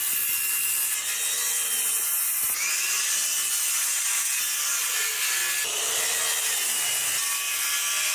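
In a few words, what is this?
circular saw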